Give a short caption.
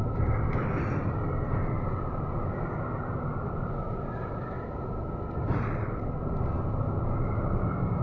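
City bus driving, heard from inside: engine running with road and rattle noise.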